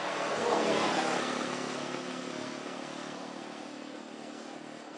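A motor vehicle's engine running, loudest about a second in and then slowly fading.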